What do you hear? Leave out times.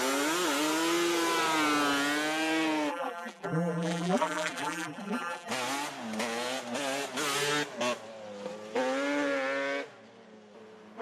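Yamaha Banshee's twin-cylinder two-stroke engine, breathing through Toomey T5 expansion pipes, revving hard and climbing through the gears as the quad comes up the road.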